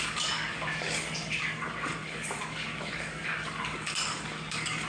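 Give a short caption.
Cutlery clinking and scraping against bowls and dishes as people eat, in many irregular sharp clinks, over a faint steady hum.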